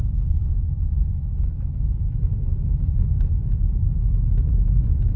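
Steady low road and engine rumble heard inside the cabin of a moving car, with a few faint ticks.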